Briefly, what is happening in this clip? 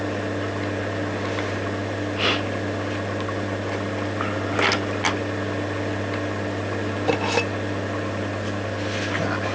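Steady low electrical hum, with a few brief soft scrapes and taps of a paintbrush working oil paint on a wooden palette and panel.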